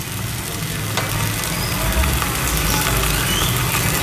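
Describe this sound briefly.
Bacon slices sizzling in a frying pan on the stove: a steady hiss with scattered light crackles, more of them late on.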